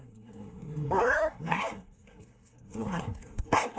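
Dachshund barking for food: a rising yelp about a second in, then several short sharp barks.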